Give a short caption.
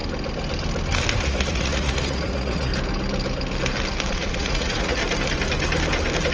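Tank engines running steadily, a low droning hum.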